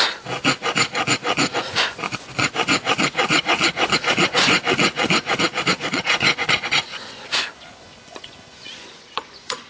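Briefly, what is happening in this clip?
Hand sawing a hardwood block clamped in a bench vise with a thin-bladed wooden frame saw: quick, rhythmic rasping strokes in two long runs.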